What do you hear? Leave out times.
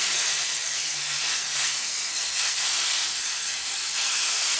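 Handheld angle grinder running with its disc pressed against a hardened D2 tool-steel straight-razor blade, a loud, steady grinding hiss that goes on throughout.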